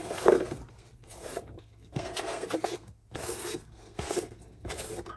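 A hand sliding and scraping chopped onion across a plastic cutting board and pushing it off into the pot, in a series of short, irregular rubbing strokes.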